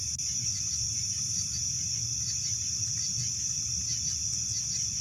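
Steady night chorus of crickets, an unbroken high-pitched trill, over a low steady hum.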